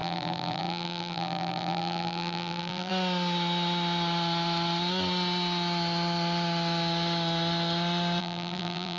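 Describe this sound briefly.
Stihl 500i chainsaw, a fuel-injected two-stroke, running at full throttle while bucking a white oak log, its pitch sagging now and then as the chain bogs in the wood.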